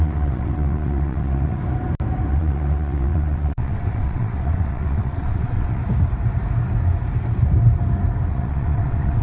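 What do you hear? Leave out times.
Steady low rumble of road and engine noise inside a car driving at highway speed, with a faint steady whine above it.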